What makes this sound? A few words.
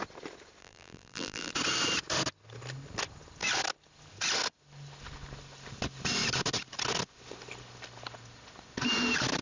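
impact driver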